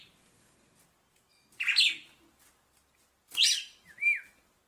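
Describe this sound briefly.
Red-cowled cardinal (galo-de-campina) singing.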